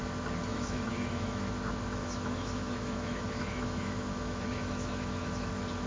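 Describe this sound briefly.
Steady electrical mains hum: a constant low buzz made of several fixed tones, unchanging throughout.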